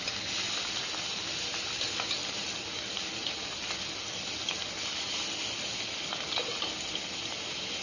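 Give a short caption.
Marinated rohu fish pieces with onion and spices sizzling as they fry in hot oil in a kadai, with a few light scrapes and taps of a steel spatula.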